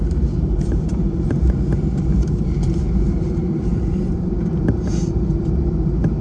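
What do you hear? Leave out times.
Inside the cabin of an Airbus A320-family airliner taxiing: steady jet engine and cabin rumble with a low hum, and a few faint clicks.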